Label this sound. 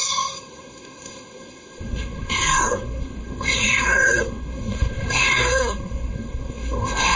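cat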